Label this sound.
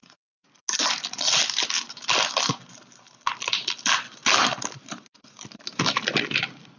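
plastic wrapper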